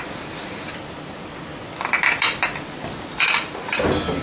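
Metal spoon scraping and clinking against a glass bowl as melted chocolate is scraped out of it, in short scattered clinks that bunch together about halfway through and again near the end.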